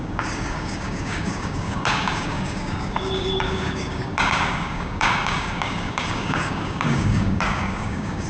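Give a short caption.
Chalk writing on a chalkboard: a string of irregular, sharp taps and short strokes as a line of words is written by hand.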